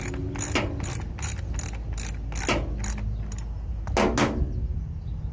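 Ratchet clicking, about three clicks a second for roughly three seconds, then two louder clicks a little past the middle.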